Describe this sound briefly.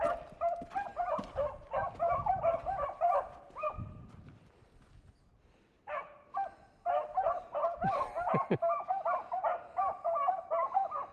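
A pack of beagles giving tongue on a rabbit's track: many rapid, overlapping high yelps.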